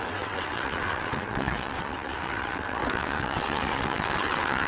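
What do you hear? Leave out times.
Garden-scale model train running along its track with the camera aboard: a steady low motor hum under wheel-on-rail noise that swells and fades, with a few sharp clicks over rail joints.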